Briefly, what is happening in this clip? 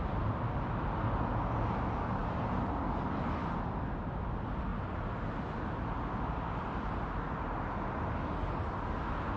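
Steady road traffic noise from cars passing on the road below, swelling and easing gently, with wind rumbling on the microphone.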